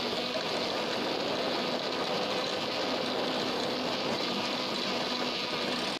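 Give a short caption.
A steady, loud mechanical hum or buzz with a clear pitch, like a small motor running.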